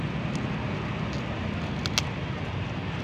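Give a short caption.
Steady low rumble of motor traffic.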